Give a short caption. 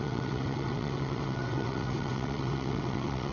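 TGM23V48 diesel shunting locomotive running steadily as it hauls hopper wagons, growing louder as it approaches.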